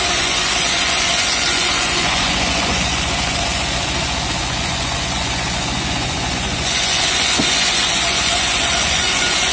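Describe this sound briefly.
Homemade vertical bandsaw mill running and ripping a teak slab lengthwise: a steady mechanical drone with the cutting noise on top.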